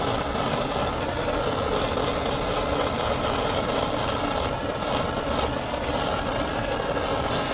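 Gas torch burning steadily, its flame heating a motorcycle exhaust muffler to give the metal a titanium-coloured heat tint.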